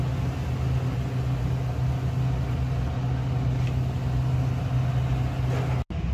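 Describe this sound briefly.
A steady low mechanical hum with a faint hiss above it, with a couple of faint clicks.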